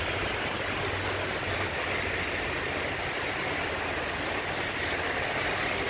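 Steady wind rumbling on the microphone, with three faint short high chirps spread through it.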